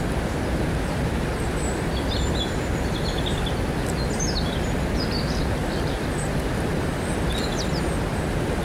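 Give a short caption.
River water flowing steadily over a stony bed, an even rushing sound, with birds chirping now and then in short high calls scattered throughout.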